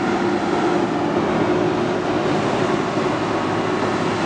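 Loaded tractor-trailer truck's diesel engine running with tyre noise, a steady drone that holds level throughout.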